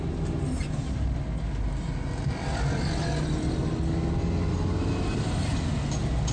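Engine and road noise heard from inside a moving car's cabin, a steady low rumble, with a single sharp knock a little under two and a half seconds in.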